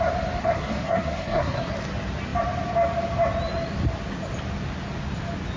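A dog whining in long, high-pitched whines that waver slightly: one of about two seconds at the start, a shorter one a little before the middle, and another near the end. A single dull thump comes a little past the middle, with faint short rising chirps above.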